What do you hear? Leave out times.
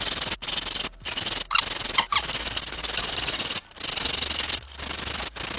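Sandpaper on a wooden sanding block rubbed back and forth over a foam wing strip, rounding its leading edge into an airfoil shape.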